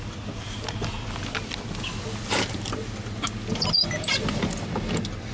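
Steady low hum of a car's engine heard from inside the cabin as it creeps along, with scattered light clicks and ticks.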